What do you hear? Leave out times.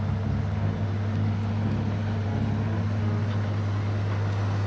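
Case 650K crawler dozer's diesel engine running steadily under load with a deep, even drone as the dozer pushes a blade of dirt.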